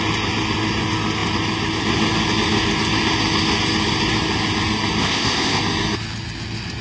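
Massey Ferguson 385 tractor running steadily under load while it drives a straw reaper through wheat stubble, a steady engine hum with a machine whir over it. About five and a half seconds in it drops in level and sounds more distant as the tractor pulls away.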